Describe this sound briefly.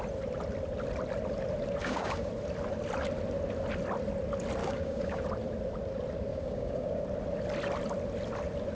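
Ambient soundtrack drone: a steady tone held on one pitch over a low rumble.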